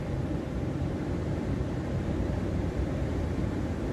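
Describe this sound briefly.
Ocean surf breaking along a sandy beach: a steady, deep rush of many overlapping waves, with no single crash standing out.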